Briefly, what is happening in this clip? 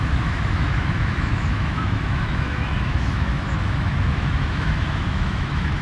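Outdoor park ambience.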